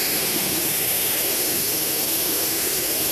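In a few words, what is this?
hiss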